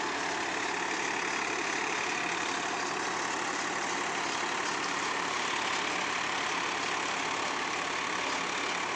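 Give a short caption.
Swaraj 963 FE tractor's diesel engine running steadily under load as it drives a 7-foot Landforce super seeder, whose rotary J-type blades churn the stubble and soil while it sows.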